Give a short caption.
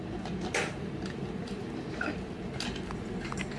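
Scattered light clicks and taps.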